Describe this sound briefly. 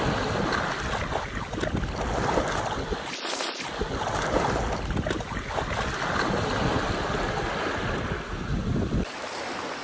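Small waves washing onto a gravel beach, with wind buffeting the microphone.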